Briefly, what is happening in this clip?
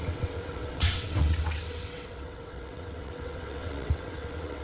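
Toilet in a Long Island Rail Road M7 railcar restroom going through its flush cycle: several hisses and whooshes of water and air over the steady low rumble of the train.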